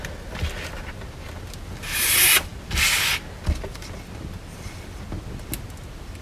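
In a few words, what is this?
paper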